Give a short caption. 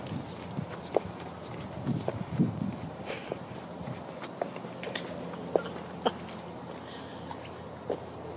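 Footsteps of a person and a dog walking on asphalt.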